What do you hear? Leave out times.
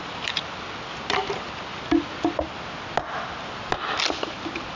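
Hardwood being chopped for firewood.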